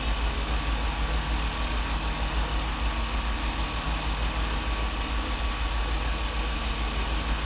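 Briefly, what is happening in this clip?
An engine idling steadily, a low even rumble with a faint steady high whine over it.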